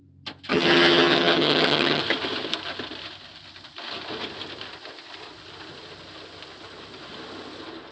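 About one cubic yard of crushed stone pouring from a front-end loader's bucket into the bed of a Ford F-150 pickup, heard from inside the truck's cab. A loud rattling rush starts suddenly about a second in, surges again about four seconds in, and dies away near the end as the bucket empties.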